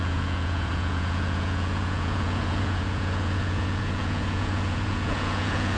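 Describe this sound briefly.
Triumph Tiger adventure motorcycle's three-cylinder engine running steadily under way, heard from the rider's helmet with wind and road noise.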